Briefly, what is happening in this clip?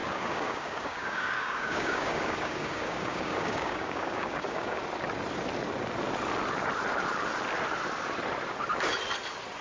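Go-kart engine running under way in a race, mixed with rushing noise.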